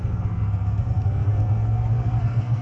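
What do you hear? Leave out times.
Snowmobile engine running under way.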